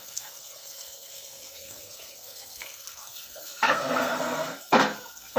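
Water running through a reverse-osmosis water purifier during a pressure leak check: a steady hiss of flowing water, then a louder humming tone for about a second past the middle, followed by a few short, sharp sounds near the end.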